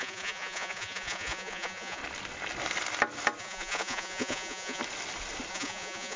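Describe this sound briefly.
Green chillies and chopped onion tipped into hot oil in a large aluminium kadai for an upma tempering. The oil sizzles at once and keeps sizzling steadily.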